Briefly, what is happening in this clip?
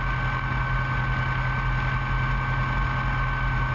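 Open-cockpit biplane's piston engine idling steadily, heard close up on the airframe, with a steady high tone running above the low engine drone.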